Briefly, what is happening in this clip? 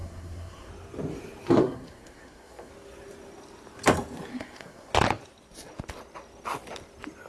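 Handling noise as hoses and a power cord are moved and connected: about half a dozen irregular knocks and thumps, with a faint steady hum underneath.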